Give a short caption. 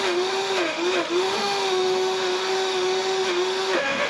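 Vitamix Professional 500 blender running while its tamper pushes thick whipped cream down into the blades, churning the cream so the butter separates from the liquid. The motor's steady whine dips in pitch briefly again and again and recovers each time.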